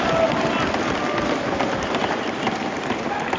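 Crowd of assembly members cheering and shouting together: a dense din of many voices with a few long held shouts.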